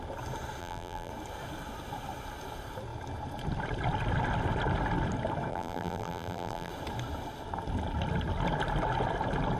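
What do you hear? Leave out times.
Scuba breathing heard underwater.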